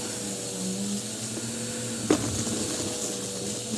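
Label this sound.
vacuum cleaner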